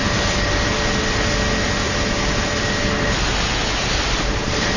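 Handheld plasma cutter cutting through a small steel strip: a steady hiss of the air-plasma arc, with a faint steady hum underneath and two brief dips in level.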